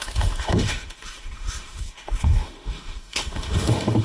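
A freshly landed bass flopping on a bass boat's carpeted deck: a run of irregular knocks and thumps.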